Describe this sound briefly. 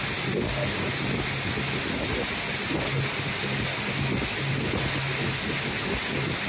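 Shuttle boat under way on a lake: a low, steady engine hum beneath a constant hiss of wind and rushing water.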